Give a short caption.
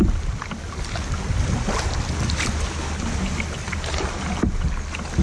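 Double-bladed kayak paddle dipping into the water in alternating strokes.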